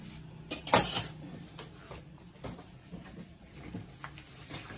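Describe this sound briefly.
Household items and luggage being handled while packing: rustling and shifting with a few sharp knocks and clicks.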